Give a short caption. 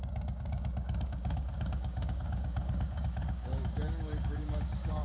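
Harley-Davidson V-twin engine idling steadily, with a rapid low pulsing throughout.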